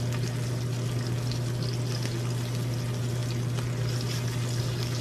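T-bone steak sizzling in hot fat in a frying pan, a dense, steady crackle. A low steady hum runs underneath.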